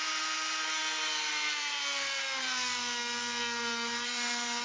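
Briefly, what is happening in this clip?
Oscillating multi-tool with a wood-cutting blade plunge-cutting through a timber deck board.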